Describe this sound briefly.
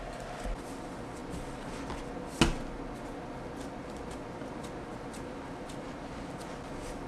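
Hands rolling, pressing and pinching a log of whole-wheat bread dough on a countertop: soft rubbing and light pats.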